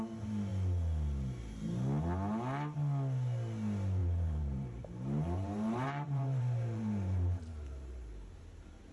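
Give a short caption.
Ford Focus 1.5 EcoBoost turbo engine revved through the open vacuum exhaust valve of a resonator-deleted exhaust.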